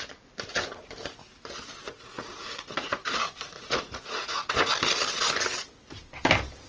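Scissors snipping through a sheet of acrylic-painted paper, cut after cut, with the rustle of the paper being turned in the hand. Two louder knocks come near the end.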